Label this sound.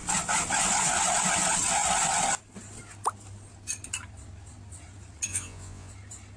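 spoon and glass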